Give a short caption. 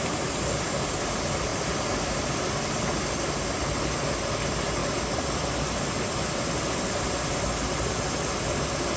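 Mountain stream rushing, a steady, unbroken sound of running water.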